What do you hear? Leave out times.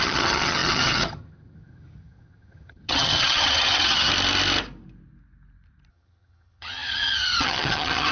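Cordless drill driving screws into a pine board: a few short trigger stabs to start a screw.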